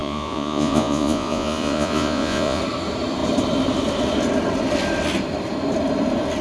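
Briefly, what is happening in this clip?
Oslo Metro MX3000 train passing over a level crossing. The wheels rumble on the rails with a steady hum and several sharp clicks over the track.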